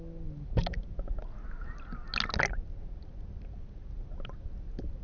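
Water sloshing and gurgling against a camera held under the water, with sharp clicks and knocks; a single click under a second in, and the loudest pair about two and a half seconds in.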